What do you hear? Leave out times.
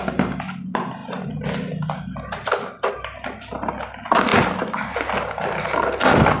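Scissors cutting into a stiff plastic toy blister pack: irregular snips, clicks and crinkles of plastic.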